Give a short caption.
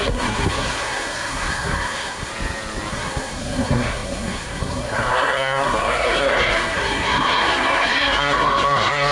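Gas-powered radio-controlled float plane's engine and propeller buzzing in flight, the pitch repeatedly falling and rising as it flies past and changes throttle.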